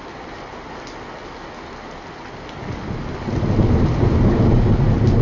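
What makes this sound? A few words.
thunderstorm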